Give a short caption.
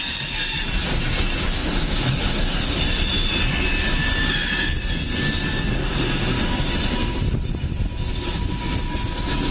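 Coal train's hopper cars rolling past with a steady, loud rumble, their steel wheels squealing in thin high tones that come and go.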